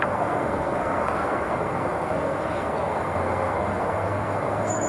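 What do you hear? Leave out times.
Steady outdoor background hiss with a few faint clicks; the model engine is not running.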